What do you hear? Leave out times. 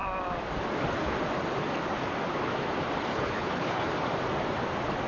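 Shallow river rapid rushing over rock ledges: a steady, even sound of whitewater.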